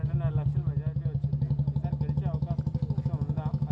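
A small engine idling close by, a steady low throb with a fast even pulse, under a man talking.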